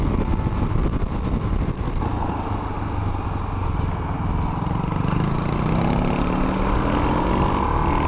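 Suzuki DR-Z400SM's single-cylinder four-stroke engine running under way, with wind buffeting the helmet microphone. From about halfway through, the engine note rises steadily as the bike accelerates.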